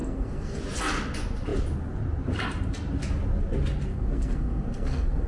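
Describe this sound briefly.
Footsteps on stairs.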